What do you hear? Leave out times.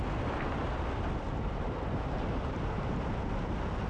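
Road and engine noise of a moving car heard from inside.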